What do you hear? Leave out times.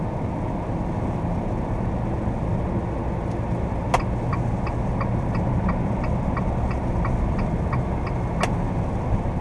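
Cabin sound of a Fiat Toro 2.0 turbodiesel pickup driving at about 57 to 77 km/h: a steady low engine drone with tyre and road noise.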